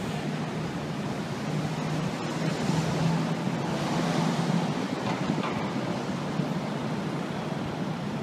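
Steady city street traffic noise, an even rushing hiss with a low hum that swells about one and a half to four and a half seconds in, as a vehicle passes or idles close by.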